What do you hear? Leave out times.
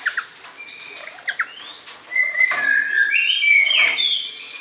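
Lories squawking and chattering: runs of rapidly repeated harsh calls that rise and fall, broken by short pauses.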